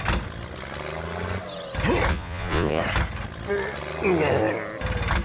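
A tractor engine running steadily with a low, even hum, broken by several sharp clacks. Gliding, voice-like sounds come in around the middle.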